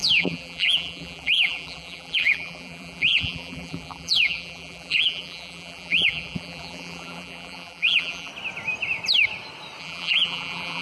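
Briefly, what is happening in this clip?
Caged male Campina songbird singing.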